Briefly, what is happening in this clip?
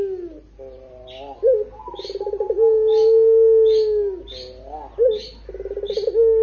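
Puter pelung, a long-voiced ringneck (Barbary) dove, cooing: four long coos, each opening with a short note and a quick stuttering run.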